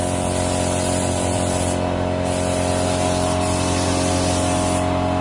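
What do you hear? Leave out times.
Air spray gun hissing steadily as it sprays paint onto a bumper, over a steady hum.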